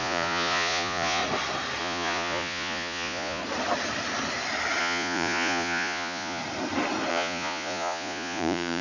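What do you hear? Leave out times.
High-pressure washer spraying a jet of water onto a motorcycle, a steady spray with the washer's pump running underneath.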